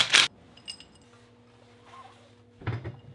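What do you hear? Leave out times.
A DeWalt 20V cordless impact driver rattles in short trigger bursts on the crankshaft bolt of an aluminium Subaru engine block.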